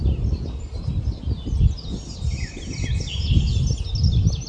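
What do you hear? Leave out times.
Eurasian skylarks singing: long, near-continuous runs of rapid high warbling and trilling.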